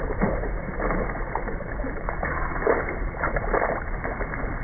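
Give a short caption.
A small child's rain boots splashing and stomping through a shallow puddle on pavement.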